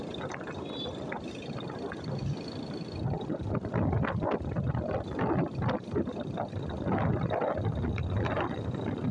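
A moving vehicle's engine and road noise, with wind gusting on the microphone and growing stronger about three and a half seconds in.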